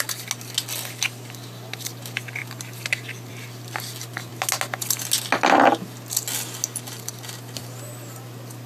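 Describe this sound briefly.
Small sharp clicks, taps and scrapes of a metal pocket watch case and its chain being handled as the case back is fitted on.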